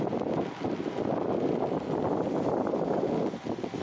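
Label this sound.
rain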